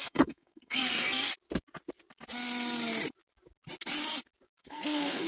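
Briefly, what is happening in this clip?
Cordless drill run in five short bursts, driving screws into a softwood crate frame; one run carries a steady motor whine.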